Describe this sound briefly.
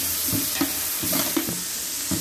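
Onions and ginger-garlic paste frying in ghee in a large metal pot.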